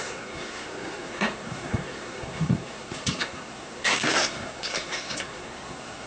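Two raccoons and a fluffy puppy tussling on a carpet: scattered soft knocks and rustles of paws and bodies, with a louder burst of scuffling about four seconds in.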